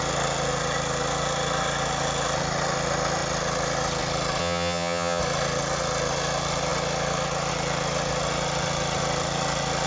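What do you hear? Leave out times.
A power weeder's small single-cylinder engine running steadily at one even speed while its rotary tines till soil.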